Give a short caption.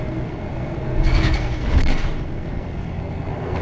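Mercedes-Benz Citaro city bus idling at a stop, its engine running with a steady low hum.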